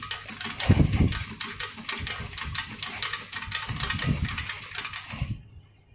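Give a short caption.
Hand rubbing down the bare metal frame tube of a fat bike.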